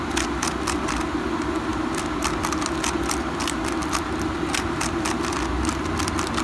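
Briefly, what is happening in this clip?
Metallized 3x3 Rubik's cube being turned quickly, its layers clicking and clacking as they rotate: many short sharp clicks in irregular runs over a faint steady hum.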